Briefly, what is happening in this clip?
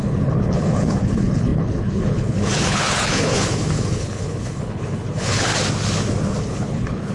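Wind buffeting the microphone in a steady low rumble.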